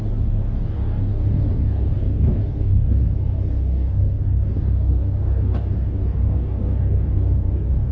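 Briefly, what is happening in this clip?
Single-engine light aircraft's piston engine and propeller running at low power, a steady rumble heard inside the cockpit as the plane rolls on the runway.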